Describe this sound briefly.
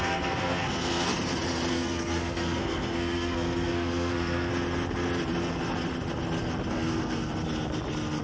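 Two-stroke engine of a Yamaha RX motorcycle running under way, over wind and road noise.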